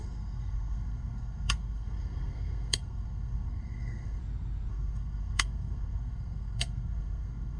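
Four sharp clicks, in two pairs a little over a second apart, over a low steady hum, from a 2020–2021 Ford Super Duty 6.7L Powerstroke while an SCT X4 programmer flashes a custom tune into it. This clicking is normal during the tune-loading process.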